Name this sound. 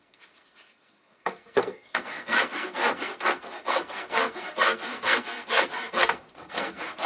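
saw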